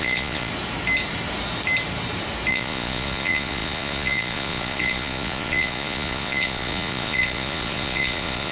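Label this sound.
heart monitor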